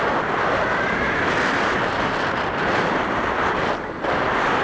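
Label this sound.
wind noise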